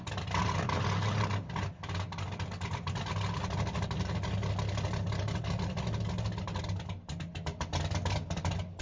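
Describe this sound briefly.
Mercury Racing outboard engine running at idle just after being started, with a couple of brief rises in revs.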